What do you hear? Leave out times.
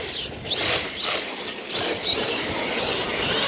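Radio-controlled monster truck driving hard on dirt: motor and gears whining and rising and falling with the throttle, with tyres scrabbling.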